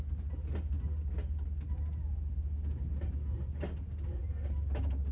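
Open-air safari truck driving over a rough track: a steady low rumble of engine and road, with scattered knocks and rattles from the vehicle.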